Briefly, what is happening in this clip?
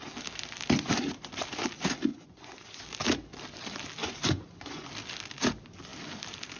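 Thick clay slime being squeezed, stretched and pressed by hand, giving a dense run of sharp crackling clicks.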